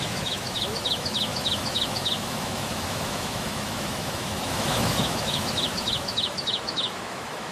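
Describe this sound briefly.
Steady rush of water over the rocks of a shallow jungle river.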